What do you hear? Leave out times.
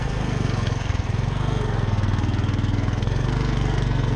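Motorcycle engine running steadily at low speed.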